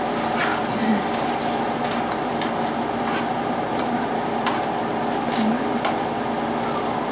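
A utensil scraping and lightly clicking against a large sauté pan as pasta and vegetables are tossed, a few faint clicks spread over several seconds, over a steady background hum.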